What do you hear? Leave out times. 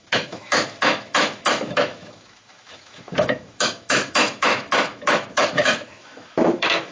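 Copper hammer tapping the motor's mounting pin through the pillar drill's head.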